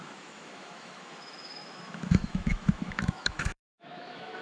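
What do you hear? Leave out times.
Mountain-forest ambience with a steady insect drone and a couple of faint high bird whistles.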